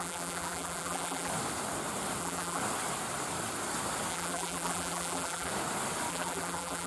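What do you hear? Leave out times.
Steady, even rushing background noise with no distinct events, a few faint short tones barely above it.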